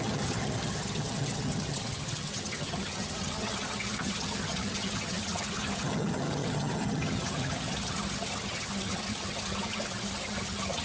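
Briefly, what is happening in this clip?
Steady rain with rolling thunder.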